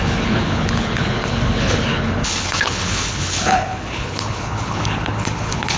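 Dry straw fire burning, with a low steady rush under irregular crackles and sharp pops, the loudest a pair of snaps about two seconds in; the fire is being used to singe a plucked duck.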